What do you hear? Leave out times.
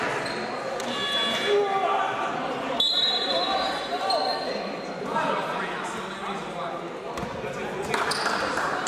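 Basketball game in a large sports hall: players and onlookers calling and shouting across the court, with a basketball bouncing on the hall floor, all ringing in the hall's echo.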